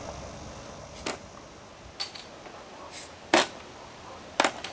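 A handful of short, sharp clicks and knocks over a faint background hiss, the loudest about three and a half seconds in and another about a second later.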